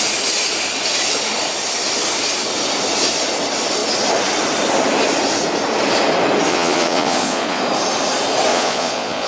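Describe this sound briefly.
Autorack freight cars rolling past on the rails: a steady rumble and clatter of wheels with scattered clanks.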